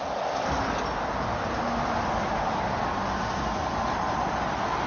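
Articulated container lorry passing close beneath, its diesel engine and tyres giving a steady rumble that builds about half a second in, over the noise of dual-carriageway traffic.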